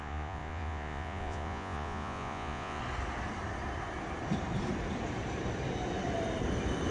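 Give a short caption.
Siemens Combino tram running on its rails.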